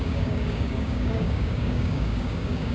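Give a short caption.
Steady low rumble inside a BART train car, with one even hum held throughout, as the car sits nearly still.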